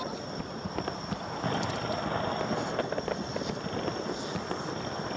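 Fireworks going off: dense, continuous crackling and popping from bursting shells and a red fountain.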